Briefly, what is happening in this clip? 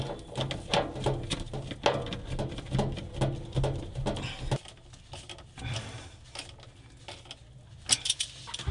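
Large stainless worm-drive hose clamps (Jubilee clips) on a boat's engine exhaust hose being tightened with a nut driver: fast runs of ticking and clicking as the screw turns, mixed with knocks of tools against metal.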